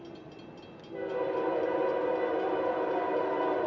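Locomotive air horn sounding one long, steady blast, starting about a second in and lasting about three seconds, for an approaching train at a grade crossing whose bell is ringing.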